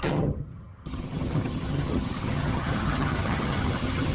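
A pickup tailgate thuds shut near the start. About a second in, a steady rushing noise begins: a loaded plastic ice-fishing sled dragged over a packed snow trail, with wind on the microphone.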